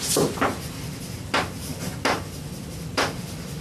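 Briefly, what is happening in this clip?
Chalk tapping and scratching on a blackboard as words are written by hand: a run of short, irregular taps, with a few longer scratchy strokes.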